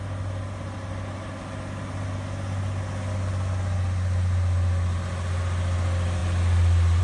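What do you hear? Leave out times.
LNG-fuelled Amrep automated side-loader garbage truck's engine running under load as the truck climbs a steep hill, a steady low hum that grows louder as it approaches and pulls alongside.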